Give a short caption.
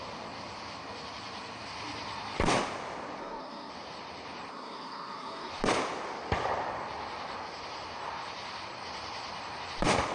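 Aerial firework shells bursting in a display.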